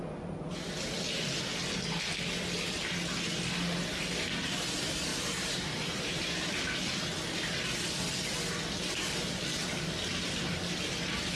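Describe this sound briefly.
Kitchen tap running into a stainless steel sink, the water splashing as the sink is rinsed by hand.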